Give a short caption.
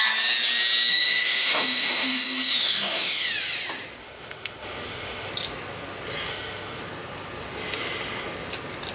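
Small handheld power tool's electric motor running steadily with a high-pitched whine.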